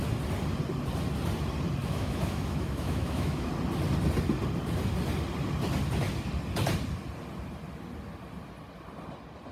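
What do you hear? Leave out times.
A train passing through an underground station at speed.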